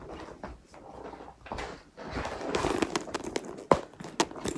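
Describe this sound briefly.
Irregular rustling and crinkling with scattered clicks and knocks, as of things being handled.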